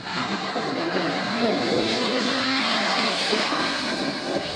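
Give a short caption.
A rally car drives past at speed with its engine working hard.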